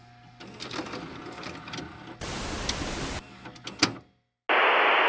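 A VHS cassette being pushed into a VCR: the loading mechanism hums and clicks, with a denser mechanical rush about two and a half seconds in and a sharp click just after. About four and a half seconds in, a loud, steady burst of TV static hiss begins.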